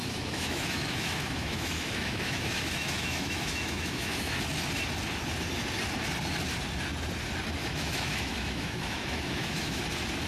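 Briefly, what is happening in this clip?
Intermodal freight train cars carrying truck trailers and double-stacked containers rolling past: a steady, loud rumble and clatter of steel wheels on rail.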